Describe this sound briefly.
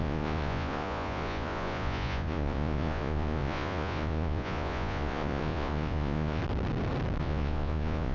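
Loud, steady wind rushing over the microphone of a rocket's onboard camera as the rocket comes down after its flight.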